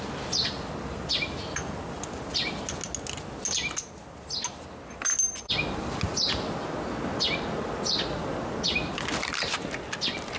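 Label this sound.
bird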